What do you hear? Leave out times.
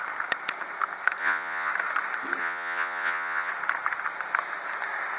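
Raindrops ticking irregularly on a helmet-mounted camera over a steady hiss of rain and tyre spray on a flooded road, heard while riding a scooter.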